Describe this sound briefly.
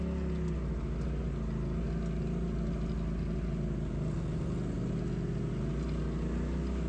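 Polaris RZR Turbo side-by-side's engine running steadily on the trail, its pitch wavering a little as the throttle changes.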